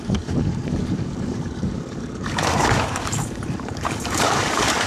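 Muskie thrashing in a landing net at the boat's side, throwing water: two loud bursts of splashing, the first about two and a half seconds in and the second near the end, over a low steady rumble.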